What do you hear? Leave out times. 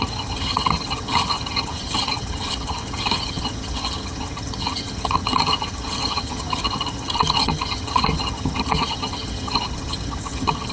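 Footsteps crunching through old snow and dry leaf litter, with gear rustling.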